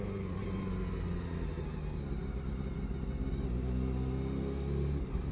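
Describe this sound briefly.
Honda CBR400RR's inline-four engine running while riding in town, heard through a helmet-mounted camera's microphone.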